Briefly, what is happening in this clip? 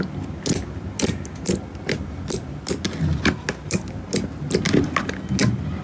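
Fingers pressing and kneading a large tub of clear slime.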